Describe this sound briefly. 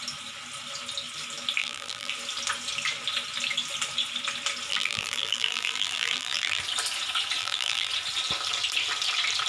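Cornflour-coated soya chunks deep-frying in hot oil in a kadhai, the oil sizzling and crackling densely.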